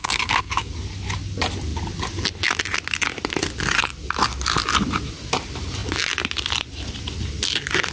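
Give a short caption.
Sheaths of a freshly dug bamboo shoot being torn and peeled off by hand.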